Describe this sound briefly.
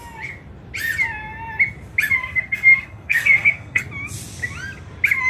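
Plastic toy whistle blown by a toddler, giving strings of short warbling, bird-like chirps with gaps between them.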